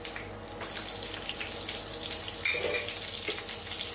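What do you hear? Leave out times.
Garlic cloves frying in hot sesame oil in a stainless-steel pan: a steady sizzle with small crackles that grows louder, stirred with a wooden spatula.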